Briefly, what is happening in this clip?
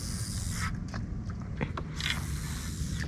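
Native Propel Slayer 13 pedal-drive kayak moving through calm water.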